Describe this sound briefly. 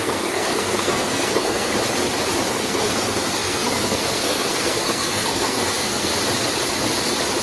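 Shallow rocky stream running and splashing over boulders in small cascades, a steady rush of water.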